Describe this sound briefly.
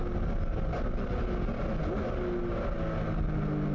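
Porsche 911 GT3 Cup race car's flat-six engine at racing speed: its pitch sweeps up under acceleration and drops with each upshift, and it falls away and climbs again through a corner.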